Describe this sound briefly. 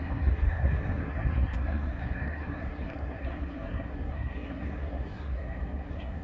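A freight train of empty ethanol tank cars rumbling along the rails as it moves away, slowly fading.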